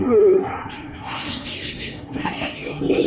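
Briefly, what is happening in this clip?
A flock of domestic pigeons of the Murshidabadi girebaz high-flying breed cooing together, the low warbling coos overlapping and coming in waves.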